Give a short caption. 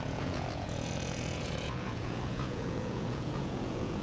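KTM dirt bike engine running on the move, its pitch rising and falling with the throttle, mixed with the engines of the surrounding quads and dirt bikes.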